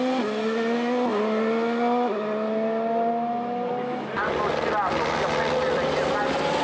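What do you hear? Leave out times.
2017 Red Bull RB13 Formula 1 car's Renault 1.6-litre turbocharged V6 hybrid engine at racing speed.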